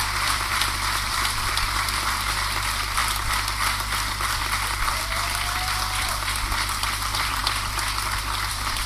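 Audience applauding steadily, many hands clapping at once, over a low steady electrical hum.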